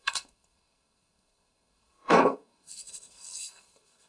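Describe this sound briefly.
Fingers rubbing and tousling hair close to the microphone, working dry shampoo powder in.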